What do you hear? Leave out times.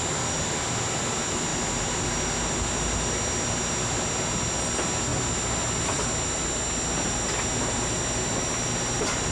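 Mazak SQT-15MSY CNC lathe running: a loud, steady machine noise with a constant high whine.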